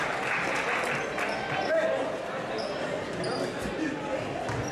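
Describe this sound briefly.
Basketball game sounds in a gym: a ball dribbling on the hardwood, sneakers squeaking and voices shouting across the court.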